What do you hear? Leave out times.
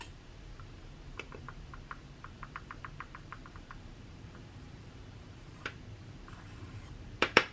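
A measuring spoon clinking and tapping against kitchenware while cornstarch is measured out.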